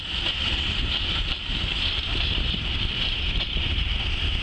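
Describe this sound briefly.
Wind buffeting the microphone in a steady low rumble, over a steam-hauled passenger train running past at a distance. A steady high hiss sits over it.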